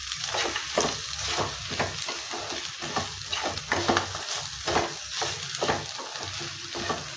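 Mutton pieces and sliced onions sizzling in a nonstick pan while a wooden spatula stirs in red chilli powder, scraping across the pan in quick, irregular strokes, about two or three a second.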